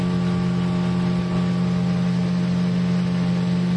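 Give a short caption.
Boat's outboard motor running steadily under way.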